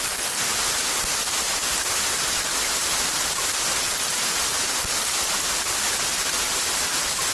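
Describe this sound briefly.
Steady rain: an even hiss of many drops, heaviest in the high end, with no change in strength.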